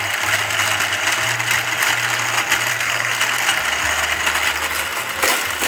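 Battery-powered booster of a toy car track running, its small motor and spinning wheels whirring steadily with a low hum that drops a little in pitch about four seconds in. A sharp click near the end.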